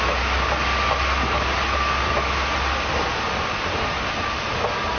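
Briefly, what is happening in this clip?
Train running: a steady rumble and hiss with a faint steady whine.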